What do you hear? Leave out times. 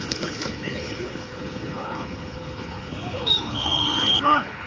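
Men's short shouts across a football field during a play.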